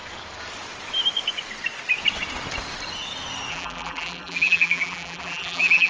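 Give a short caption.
Bald eagle calling: four short bursts of rapid, high, piping notes that fall slightly in pitch, the last two the loudest, over a steady outdoor background.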